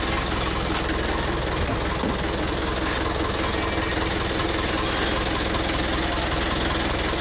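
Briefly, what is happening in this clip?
Diesel engine of an Eicher 10.50 minibus idling steadily.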